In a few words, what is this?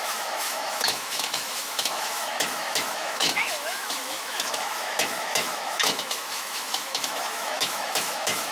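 wok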